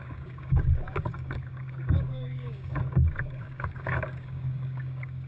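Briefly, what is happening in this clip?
Whitewater kayak paddling heard from a camera on the boat: paddle blades splashing into the river and water rushing against the hull, with many short knocks.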